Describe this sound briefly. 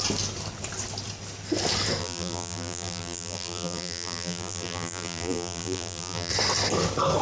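Norwich Terrier gnawing and chewing a bone.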